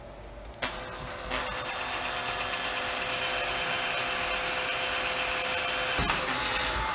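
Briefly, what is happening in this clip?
Hitachi cordless drill running with a 2.5 mm bit, drilling a pilot hole into plastic.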